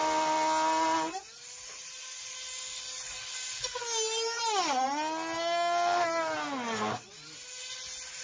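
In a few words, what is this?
electric motor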